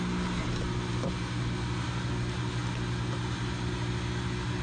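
Steady low electric buzz from the running fog machine feeding the fog chiller. One of its tones drops out about half a second in, and there is a faint tick just after a second.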